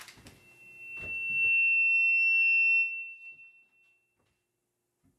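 Two knocks as the acoustic guitar is handled and set down, then a loud, steady high-pitched feedback squeal that swells up, holds, and dies away about three and a half seconds in.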